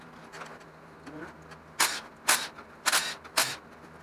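Blue cordless power tool run in four short bursts, starting about two seconds in and roughly half a second apart, backing out the 8 mm valve cover and rocker arm bolts.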